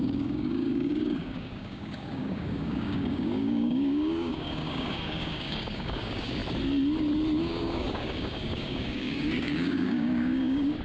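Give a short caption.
Sherco 300 enduro motorcycle engine under hard throttle off-road. Its pitch climbs and drops back again and again as it accelerates up through the gears.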